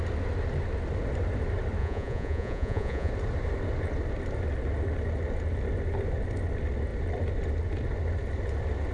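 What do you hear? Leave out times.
Steady low rumble of a bicycle ride along city streets.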